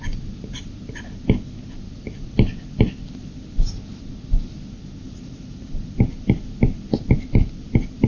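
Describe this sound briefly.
A stylus tapping and stroking on an iPad Pro's glass screen while drawing: irregular sharp little clicks, coming in quick clusters in places, over a low steady hum.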